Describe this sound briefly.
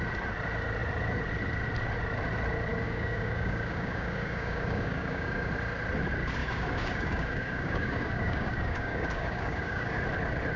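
Honda CRF trail motorcycle's engine running steadily at an even cruising speed on a rough dirt track, with wind noise on the microphone.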